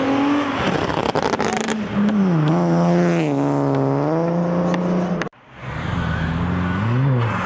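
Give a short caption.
Drift car's engine revving hard, its pitch climbing and falling again and again, over a steady rushing hiss of noise.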